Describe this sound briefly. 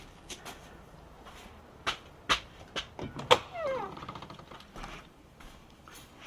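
Wooden workshop doors being bolted by hand: a run of scattered clicks and knocks from the metal door bolts and the wood.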